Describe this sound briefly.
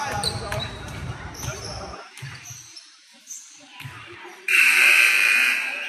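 A basketball bouncing on a hardwood gym floor.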